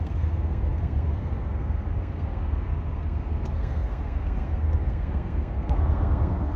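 Steady low rumble of outdoor background noise, growing slightly brighter about five and a half seconds in.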